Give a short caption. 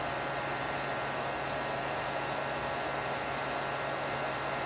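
Handheld electric heat tool blowing steadily, a constant rush of air with a steady hum, as it warms a layer of colored pencil on canvas so it can be blended in.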